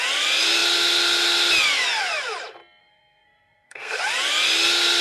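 DeWalt FlexVolt 12-inch sliding miter saw's brushless motor and 60-tooth blade spinning up with a rising whine, running briefly, then dropping in pitch and stopping in about half a second under the electric blade brake. About a second later it starts up again and is still running at the end.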